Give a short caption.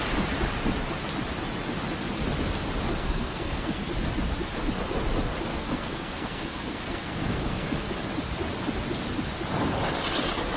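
Steady rain with thunder.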